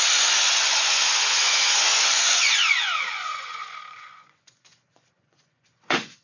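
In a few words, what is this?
miter saw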